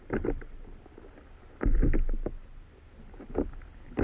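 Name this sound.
waves on hull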